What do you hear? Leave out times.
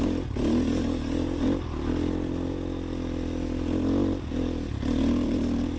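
Sherco 300 SEF four-stroke single-cylinder enduro motorcycle riding trail under constantly changing throttle, engine pitch rising and falling, with scattered sharp knocks from the bike over rough ground.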